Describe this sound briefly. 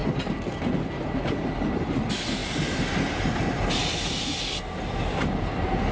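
EMD SD50-2 diesel locomotives running past at switching speed, with the rumble of their engines and the clatter of wheels over the rails.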